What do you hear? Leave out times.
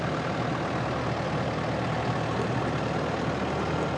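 2016 New Holland T4.65's four-cylinder turbocharged diesel engine running as the tractor is driven.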